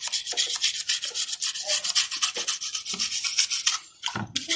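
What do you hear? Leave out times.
An old toothbrush scrubbing a plastic scale-model part in a bowl of water, in quick back-and-forth bristle strokes that brush off paint softened by oven cleaner.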